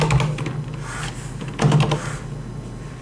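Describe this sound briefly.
Typing on a computer keyboard.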